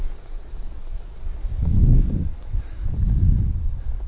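Wind rumbling on a handheld phone's microphone, with two stronger low swells about two and three and a half seconds in, mixed with the soft steps of someone walking over snow.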